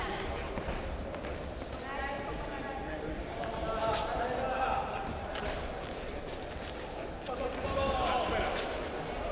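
Indistinct shouting voices from the ringside crowd and corners, with dull thuds of the boxers' footwork and punches on the ring canvas.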